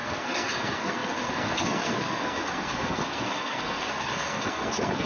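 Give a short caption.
Indian Pacific stainless-steel passenger carriages rolling slowly past: a steady rumble of wheels on rail.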